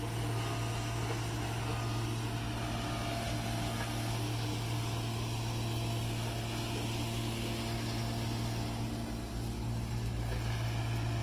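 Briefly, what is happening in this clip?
D5600 horizontal belt-feed grinder's diesel engine running steadily under load as it grinds yard waste and brush, a loud continuous deep hum, with a Cat 262D skid steer working alongside to feed it.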